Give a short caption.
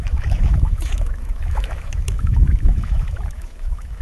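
Wind buffeting an action camera's microphone on a kayak: a loud low rumble that rises and falls with the gusts, over faint splashes from paddle strokes.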